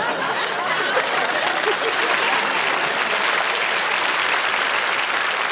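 Studio audience applauding and laughing.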